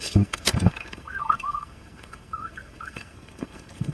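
A few clicks and knocks of plastic parts being handled on an RC truck, then faint chirping twice.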